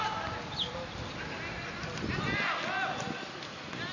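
Footballers shouting short calls to one another across the pitch during play, the loudest calls coming a little past halfway, over a constant low outdoor rumble.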